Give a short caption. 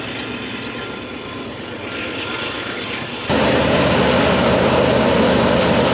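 Union Pacific diesel locomotives working hard as they haul loaded coal trains up a grade, a steady engine drone.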